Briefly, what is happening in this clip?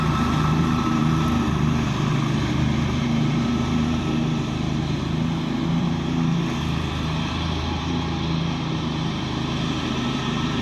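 Engine of a 2014 Exmark Lazer Z 72-inch-deck commercial zero-turn mower running steadily under load while cutting grass.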